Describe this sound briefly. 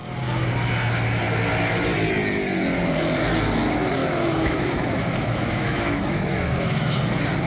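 Several race cars' engines running on a short oval track, their pitch rising and falling as cars come past.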